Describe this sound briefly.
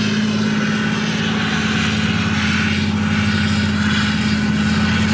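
Heavy tracked battle tank running.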